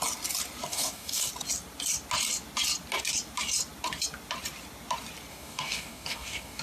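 A utensil stirring pudding in a stainless steel mixing bowl, with irregular clinks and scrapes against the metal side.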